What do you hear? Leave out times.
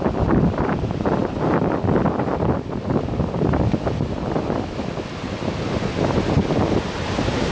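Strong wind buffeting the microphone over the steady rush of a flood-swollen river and water pouring over a low dam's spillway, the wind coming in uneven gusts.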